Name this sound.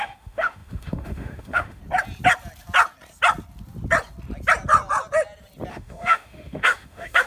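dog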